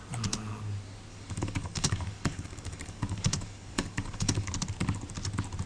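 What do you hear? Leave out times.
Computer keyboard typing.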